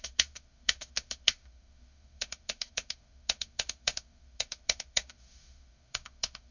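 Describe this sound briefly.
Royal Kludge RK F68 low-profile mechanical keyboard.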